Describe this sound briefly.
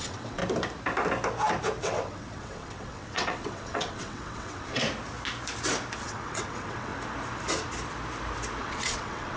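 Wooden strips and plywood being handled on a table-saw top and fixed in place with one-handed bar clamps: scattered sharp wooden knocks and clicks.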